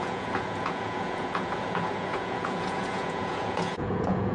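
A spatula stirring a thick milk-powder and papaya mixture in a nonstick pan, making irregular light taps and scrapes against the pan several times a second, over a steady hum from the induction cooktop.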